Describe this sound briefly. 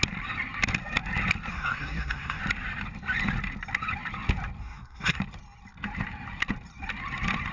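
Axial SCX10 electric RC crawler driving over gravel and small rocks, heard from a camera mounted on its body: a whine from the electric motor and geared drivetrain that rises and falls with the throttle, over a heavy low rumble and rattling knocks as the chassis jolts over the ground.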